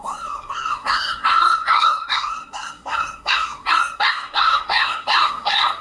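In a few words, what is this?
puppy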